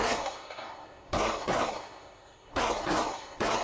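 Semi-automatic pistol fired in quick pairs: eight loud shots in four double taps. The two shots in each pair are about a third of a second apart, and the pairs come roughly every 1.3 seconds. Each shot trails a short echo.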